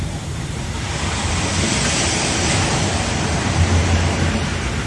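Ocean-surf ambience: a steady rushing wash of waves that swells about two seconds in, over a constant low rumble.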